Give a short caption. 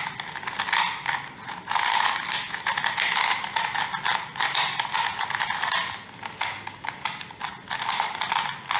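Qiyi MS 2x2 magnetic speed cube being turned rapidly by hand.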